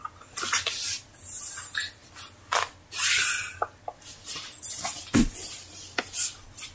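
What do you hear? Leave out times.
Rustling and soft knocks from plush toys being handled and set down on a rug.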